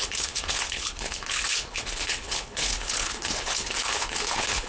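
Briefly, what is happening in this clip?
Foil trading-card pack being crinkled and torn open by hand.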